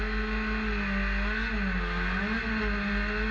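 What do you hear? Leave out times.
Methane-fuelled Peugeot 208 race car engine running at fairly steady revs, heard from inside the stripped cockpit; its pitch wavers slightly up and down without big revving sweeps.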